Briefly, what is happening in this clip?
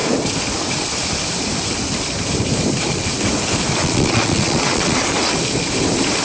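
Skis sliding over cold packed snow with a steady scraping hiss, mixed with wind rushing over the microphone.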